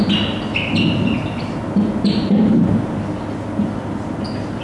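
Dry-erase marker squeaking on a whiteboard as a word is written: a run of short, high squeaks, each held at a steady pitch, mostly in the first few seconds, with one brief squeak near the end.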